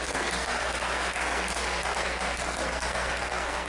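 Church congregation applauding, the clapping dying away toward the end.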